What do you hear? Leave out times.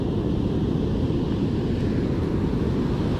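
Heavy surf breaking and washing up the beach, with wind buffeting the microphone: a steady low rumble without breaks.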